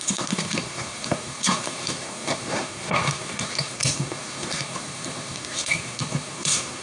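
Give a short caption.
Hand work on an early Harley-Davidson Shovelhead four-speed gearbox: metal parts and tools clicking, knocking and scraping at irregular intervals, with a few sharper knocks now and then.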